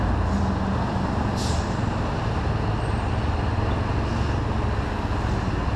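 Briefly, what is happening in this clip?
Steady low engine rumble of a Honda CB300 motorcycle running at low speed, squeezed between a diesel bus and a truck whose engines run close alongside.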